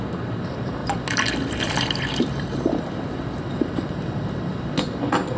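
Water poured from a beaker onto soil in a plastic tub, trickling and splashing, with a louder spatter about a second in and two sharp drips near the end.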